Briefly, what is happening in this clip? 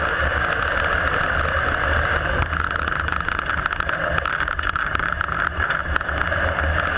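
IMCA Modified dirt-track race car's V8 engine at racing speed, heard from inside the cockpit.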